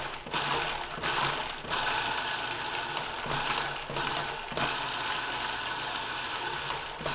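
Food processor run in repeated pulses, its motor humming and its blade chopping walnuts, onion, garlic and raw mushrooms to a coarse crumb, with short knocks as the pieces are thrown against the bowl.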